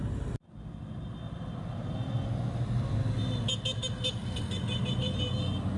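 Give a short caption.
Car engines rumbling as classic cars drive past.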